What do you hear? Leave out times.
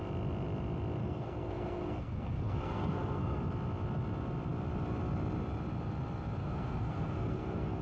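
Motorcycle engine running steadily while riding on a winding hill road, over a heavy low rumble.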